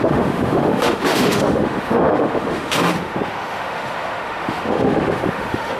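Sprinter van door being pushed shut: a few knocks, then a sharper clack about three seconds in, over wind on the microphone.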